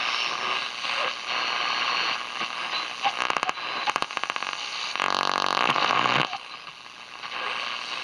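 Valve (6AQ7) FM radio being tuned across the band through its speaker: hiss and static between stations, with crackles and a run of sharp clicks as the dial moves. In the middle comes about a second of buzzy pitched tone from a passing signal, then a brief quieter dip. Near the end a station comes in louder as the tuning settles.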